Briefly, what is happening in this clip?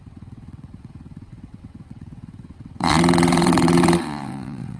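Dirt bike engine on a sound-check stand.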